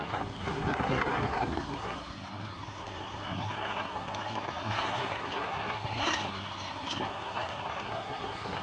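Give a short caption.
Volvo crawler excavator's diesel engine running steadily under hydraulic load while the bucket digs, with dirt and stones scraping and clattering now and then.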